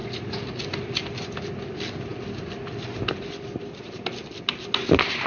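Hands scooping and pressing a moist fish-and-cracker patty mixture, with soft squishing and rustling. A few sharper clicks come near the end.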